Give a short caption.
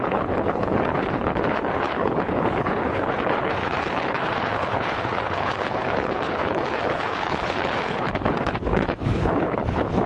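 Steady, loud wind noise buffeting the microphone of a camera carried on a moving motorcycle, covering the engine and road noise underneath.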